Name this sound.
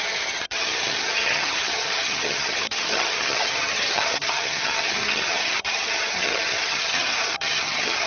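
water tap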